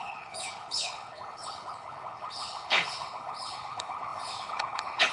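A small bird chirping: short high notes that each fall in pitch, repeated roughly every half second, over a steady buzzing drone. Two sharp clicks come about three seconds and five seconds in.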